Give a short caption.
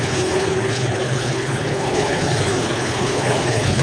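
Several dirt-track race cars running flat out around a dirt oval. Their engines blend into one continuous loud drone, with the pitch wavering up and down as cars pass and work through the turns.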